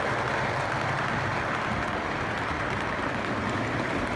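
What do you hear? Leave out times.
O scale model trains running on three-rail track: a steady rushing clatter of metal wheels and cars rolling past close by.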